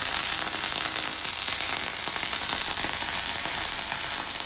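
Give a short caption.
A hot flat-iron hair straightener sizzling against a wet tongue: a steady crackling hiss.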